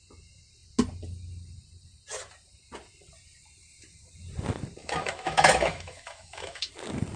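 Whole spices such as a cinnamon stick frying in hot oil in a kadai: scattered crackles and pops that grow into louder bursts of sizzling past the middle, with a sharp click a little over half a second in.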